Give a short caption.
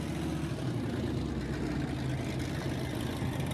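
Engine of a mud-bogging vehicle revving hard, its pitch climbing and dropping again and again.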